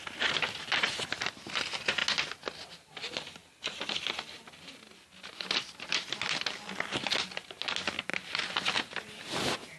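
A sheet of paper rustling and crinkling in quick, irregular crackles as it is folded and creased by hand. The rustling stops near the end.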